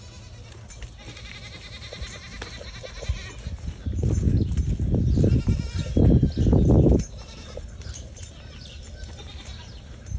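Young chimpanzee vocalising, a few loud, low, pulsing calls in a run from about three and a half to six and a half seconds in.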